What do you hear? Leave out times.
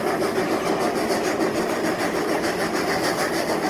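Polson Logging Co. No. 70, a 2-8-2 steam locomotive, working steadily under way: rapid, even exhaust chuffing from the stack, the locomotive's "stack talk".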